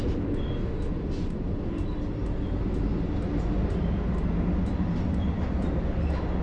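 Vande Bharat Express electric train running at speed: a steady rumble of wheels and running gear, with faint light ticks on top.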